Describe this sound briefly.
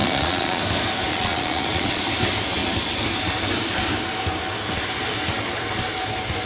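JR Freight EF210 electric locomotive and its container wagons rolling slowly on the rails, the steel wheels squealing with a steady high tone and a couple of brief sharper squeals, the sound gradually fading as the train draws away.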